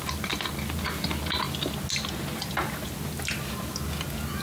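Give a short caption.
Close-up chewing and mouth sounds of someone eating a seafood boil with their fingers: scattered small smacks and clicks.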